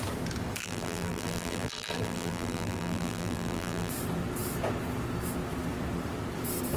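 Red dry-erase marker writing letters on a whiteboard: short, faint stroke sounds from about four seconds in. A sharp click comes about two seconds in, all over a low steady room hum.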